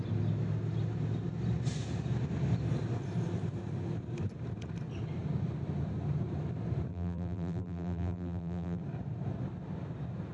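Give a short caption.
A vehicle driving.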